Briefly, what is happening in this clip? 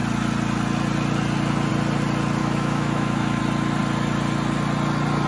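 Cummins Onan P4500i inverter generator's OHV engine running steadily after its no-spark fault has been cured.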